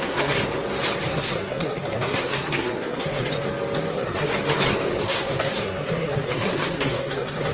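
Canon office photocopier running: a steady machine hum with a constant whine and irregular clicks and rattles.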